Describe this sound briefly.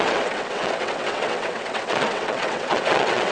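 Rain falling on the roof and windshield of a '74 Valiant, heard from inside the cabin: a steady patter that grows heavier and lighter by turns.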